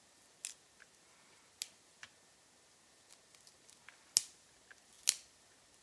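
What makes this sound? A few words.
broccoli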